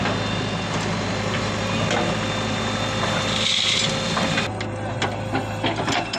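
JCB 3DX backhoe loader's diesel engine running steadily while its backhoe bucket digs into a soil bank, with scraping and several sharp knocks from the bucket and earth. There is a short hiss about three and a half seconds in.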